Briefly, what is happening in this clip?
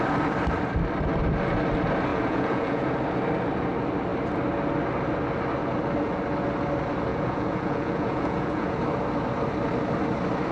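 1941 Axelson 24-speed lathe headstock running steadily, its gear train giving an even whirr with several fixed tones, as the machine is run in after sitting idle for years.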